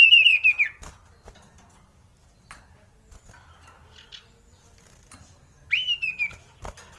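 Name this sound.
common iora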